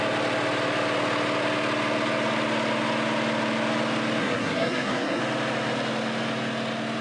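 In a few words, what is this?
tractor engine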